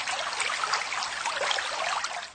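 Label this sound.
water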